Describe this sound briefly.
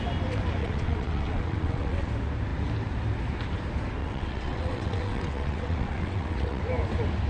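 Steady city traffic rumble from the surrounding streets, with faint, indistinct voices of people some way off.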